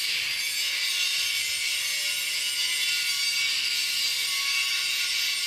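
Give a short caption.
Handheld angle grinder grinding the welded joints of a steel frame, the disc running hard against the metal.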